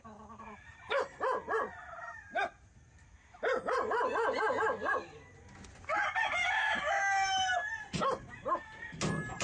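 Gamefowl roosters crowing, with shorter clucking calls from the flock between the crows; the longest, loudest crow comes about six seconds in.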